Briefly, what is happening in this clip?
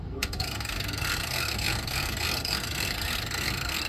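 Boat trailer winch winding in its strap as the boat is drawn onto the trailer.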